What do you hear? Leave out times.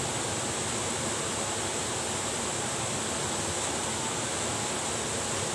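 Floodwater rushing past in a steady, even noise.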